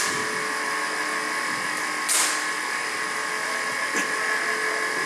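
Van de Graaff generator running with a steady hum, broken by a few sharp snaps, the loudest about two seconds in: sparks jumping from the charged dome to a hand-held metal discharge sphere.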